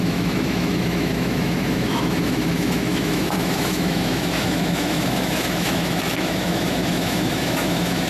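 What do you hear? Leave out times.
A steady low hum with scattered clicks and knocks from handling hive equipment.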